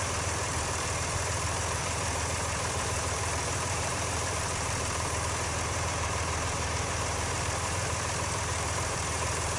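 John Deere 3350 tractor's six-cylinder diesel engine running steadily at a constant speed, close up, warming up to temperature so its cooling hoses and joints can be checked for leaks.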